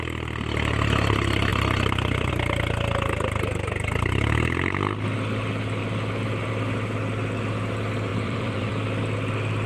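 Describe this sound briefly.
Mahindra 265 DI tractor's three-cylinder diesel engine running hard under load, its revs rising and falling several times as the tractor, stuck in mud with a hitched trailer, strains to pull free.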